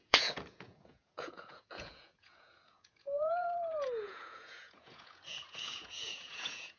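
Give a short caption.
Plastic toy trains clicking and knocking on plastic track as they are handled and one is pushed off.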